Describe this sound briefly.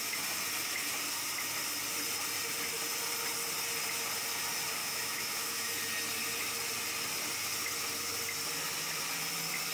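Large vertical band sawmill running and ripping a thick wooden slab as it is pushed through the blade, a loud steady hissing whine.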